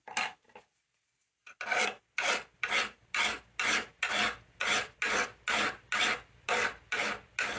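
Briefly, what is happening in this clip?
Hand hacksaw strokes cutting a metal rod held in a vise.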